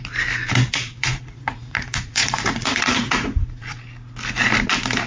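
Scissors snipping and working at the thin PET plastic of a bottle's base, with irregular sharp clicks and the plastic crinkling and crackling as it is squeezed and cut. The sounds thin out for a moment about four seconds in, then pick up again.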